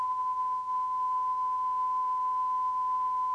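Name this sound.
test tone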